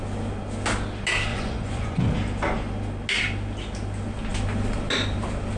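Utensil tapping and clicking against a ceramic plate: about half a dozen light, separate taps spread over several seconds, over a faint steady hum.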